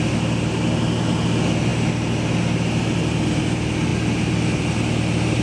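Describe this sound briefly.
Light propeller aircraft's engine droning steadily in flight, heard from inside the cabin: a constant low hum over a steady rush of airflow noise.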